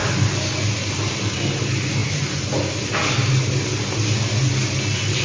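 Pepper rasam frothing at a simmer in an aluminium pot: a faint, even hiss of bubbling over a low, steady hum.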